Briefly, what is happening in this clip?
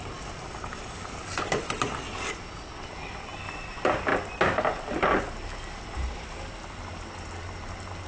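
Water with chicken feet boiling hard in a metal stockpot, a steady bubbling. Over it come sharp clinks of a metal ladle against the pot as the foam is skimmed off.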